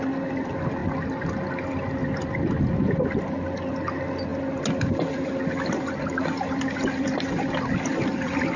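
Water gurgling and sloshing against a kayak hull as it moves, over a faint steady hum, with one sharp knock about four and a half seconds in.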